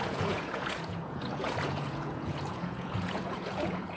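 Water splashing in a shallow river: a sharp splash at the start, with further splashes about one and two seconds in, over moving water. A steady low hum runs underneath.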